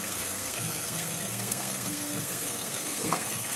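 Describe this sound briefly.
Carrot masala sizzling and simmering in oil in a steel wok: a steady hiss.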